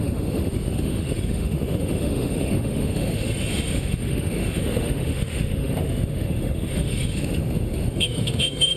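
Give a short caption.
Steady low rumble of a motorbike riding through city traffic. Short horn beeps sound a few times.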